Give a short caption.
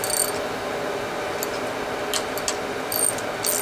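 Socket ratchet wrench clicking in short bursts of several quick clicks, with pauses between, as the bolts holding the pulsation dampener's liquid chamber are given their final tightening.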